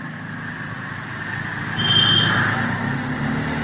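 Motor vehicle engine running steadily in the background, growing louder about halfway through.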